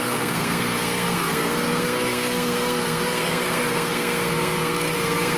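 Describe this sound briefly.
Rock bouncer buggy's engine revving under load on a steep dirt climb.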